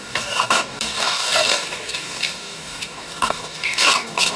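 Metal spoon stirring and scraping against the inside of a small clay pot as chicken is mixed with a wet spice marinade: irregular scrapes and light taps, the loudest about four seconds in.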